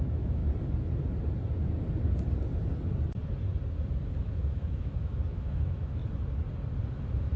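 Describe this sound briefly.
Steady low road and engine rumble heard from inside a moving vehicle on a highway.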